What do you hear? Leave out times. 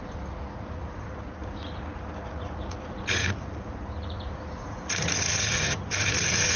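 Electric arc welding on the cart's torn-off axle bracket.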